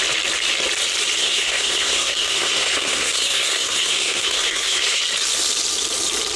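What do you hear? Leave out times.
Chicken thighs frying in hot oil in a stainless steel pot: a steady sizzle with frequent small crackles, as the meat is browned on each side.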